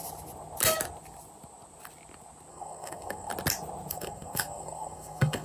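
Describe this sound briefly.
Sharp clicks and snaps of plastic and metal makeup compacts and cases being handled and opened.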